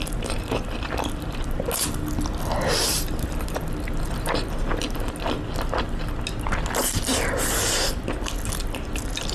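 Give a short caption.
Close-miked eating of spicy carbonara instant noodles.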